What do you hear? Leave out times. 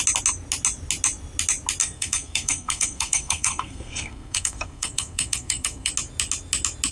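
Fast runs of sharp clicks from a gaming mouse's left button, pressed over and over. It is fitted in turn with different Kailh micro switches.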